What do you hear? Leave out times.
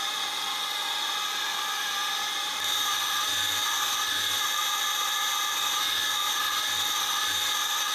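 A Deckel pantograph engraving machine running steadily, its small spinning cutter engraving a spirograph-style pattern into a block of wood.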